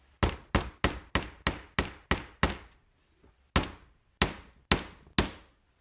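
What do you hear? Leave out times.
Claw hammer driving a finish nail into a small wooden block, tacking it down.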